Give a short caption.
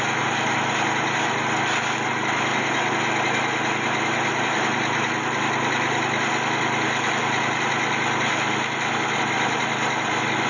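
Small 6.5 hp engine running steadily under load, driving a grass chopper as green grass stalks are fed in and cut.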